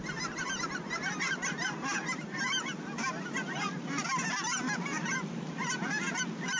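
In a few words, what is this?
goose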